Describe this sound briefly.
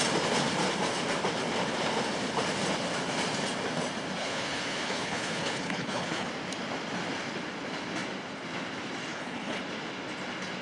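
A train rolling through the station's tracks and points.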